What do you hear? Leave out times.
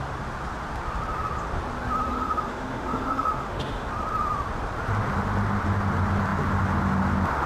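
Outdoor ambience with a steady rush in the background.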